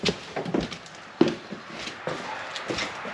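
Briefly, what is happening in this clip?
Footsteps with scattered knocks and scuffs at irregular intervals, as someone walks and handles things.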